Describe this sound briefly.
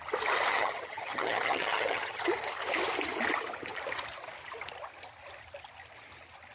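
Shallow stream water sloshing and grass rustling as a person wades in and sets a wire-mesh fish trap in the water.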